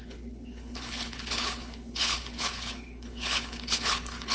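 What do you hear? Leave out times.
Hands rummaging through dry Lucky Charms cereal in a plastic bowl, picking out marshmallows: an uneven rustle of loose cereal pieces with scattered small clicks, over a faint steady hum.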